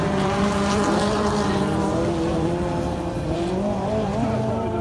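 Autocross race cars' engines running hard on a dirt circuit, several at once, their pitches rising and falling as the drivers accelerate and lift.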